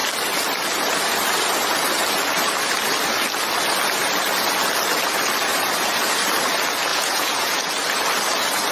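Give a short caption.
Steady rain falling on a wet surface: an even hiss of many drops that holds unchanged throughout.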